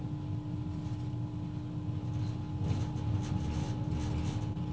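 Cab interior of an EMD GF6C electric locomotive under way on a curve: a steady low rumble with a constant hum. About three seconds in, a run of rattling clicks joins it.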